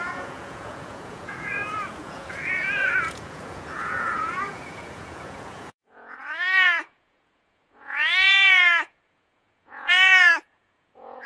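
Domestic cat meowing. First come a few short, faint meows over a steady background hiss. From about five and a half seconds in, three loud, long meows follow, each rising and then falling in pitch, and a fourth begins near the end.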